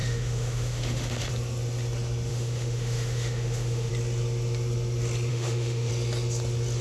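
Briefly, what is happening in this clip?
A steady low hum with no rise or fall, over which a few faint soft rustles and light clicks come and go, fitting a hand handling a cat's fur and the phone.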